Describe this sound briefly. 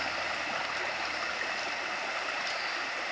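Shallow, rocky river flowing with a steady rush of water and a few faint small splashes.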